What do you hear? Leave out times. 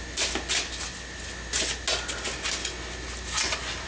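Tarot cards being handled while side cards are drawn from the deck: about six light, scattered clicks and taps of card on card.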